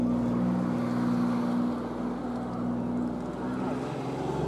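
P-51 Mustang's Packard Merlin V-12 aero engine running steadily as the fighter flies overhead, a higher tone coming in near the end.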